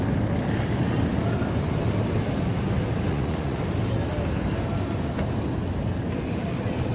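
Steady city street noise dominated by road traffic on the adjacent road, with faint voices in the background.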